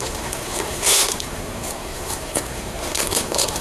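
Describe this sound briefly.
Close-miked eating of a double quarter-pounder cheeseburger and crunchy fries: chewing and crunching, with several short crackly bursts of the paper wrapper being handled.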